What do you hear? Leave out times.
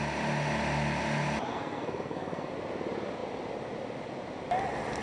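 Engines running on a fire ground: a droning motor with a regular pulse.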